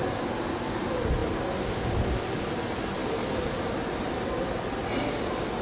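Carbide tool grinder's wheel grinding a carbide woodworking cutter: a steady, even hiss.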